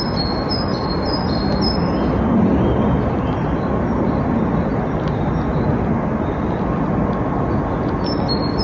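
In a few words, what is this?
songbird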